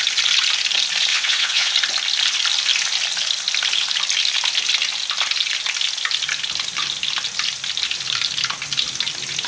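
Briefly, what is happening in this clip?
Green banana slices deep-frying in hot oil in a wok: a dense, steady crackling sizzle of many fine pops, still vigorous because the freshly added slices are wet with their sugar marinade.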